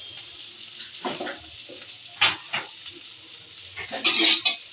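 Peeled boiled eggs, slit so they won't burst, frying in hot oil in a kadai (wok): a low sizzle broken by short, sharp sputtering bursts as more eggs go into the oil and a spatula moves them. The loudest burst comes near the end.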